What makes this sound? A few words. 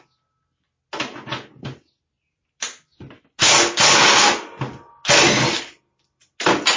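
drill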